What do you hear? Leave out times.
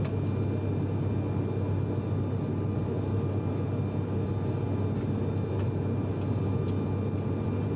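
Cabin drone of an ATR 72-500's Pratt & Whitney PW127 turboprop engines and six-blade propellers in flight: a steady low propeller hum with a fainter high whine above it.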